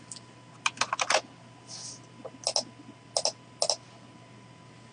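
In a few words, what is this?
computer mouse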